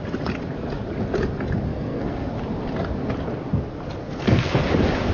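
Wind buffeting the microphone over water washing around a kayak, with scattered light knocks; the rush of water and wind grows louder about four and a half seconds in.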